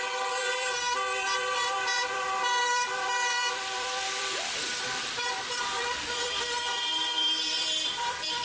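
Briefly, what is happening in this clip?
Many car horns honking at once in long, overlapping blasts of different pitches, sounded in protest by a slow convoy of cars, over the low rumble of traffic.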